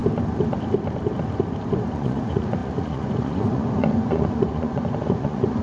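Saab 9-3 driving over rough tarmac, heard from inside the car: steady engine and road noise with repeated short, irregular knocks from the front suspension, the sign of a worn front lower wishbone ball joint.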